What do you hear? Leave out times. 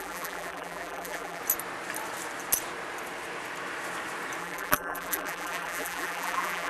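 Two Labrador retriever puppies play-wrestling.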